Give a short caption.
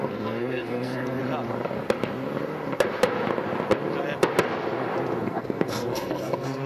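Rally car engine on a forest stage, with many sharp pops and bangs over the first two-thirds.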